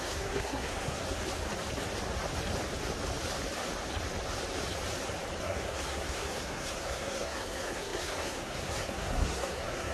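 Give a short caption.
Steady rush of sea water and wind buffeting the microphone aboard a small fishing boat under way, with a faint steady hum of its engine underneath.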